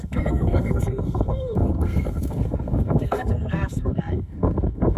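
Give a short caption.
Strong wind buffeting the microphone, a loud low rumble that rises and falls with the gusts.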